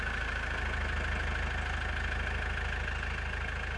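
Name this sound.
tractor engine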